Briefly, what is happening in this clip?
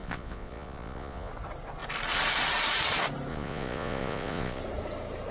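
Car tyre rolling over and crushing small objects.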